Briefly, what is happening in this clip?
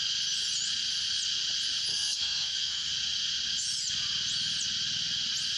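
Steady chorus of insects, a high drone at several pitches at once.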